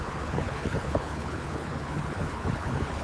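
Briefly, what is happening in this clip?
A car driving along a road: a steady low engine hum and tyre noise, with a few light knocks scattered through.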